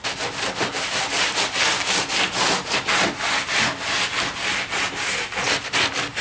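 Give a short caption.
A brush scrubbing oil onto a rough-hewn wood slab in quick, steady back-and-forth strokes.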